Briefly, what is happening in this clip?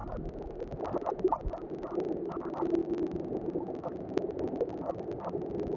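Muffled underwater noise picked up by a GoPro in its waterproof housing, with scattered small clicks and knocks.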